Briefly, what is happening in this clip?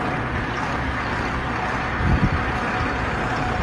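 Diesel engine of a truck-mounted drilling rig running steadily, with a steady whine over it, as the rig's hydraulics lower the mast.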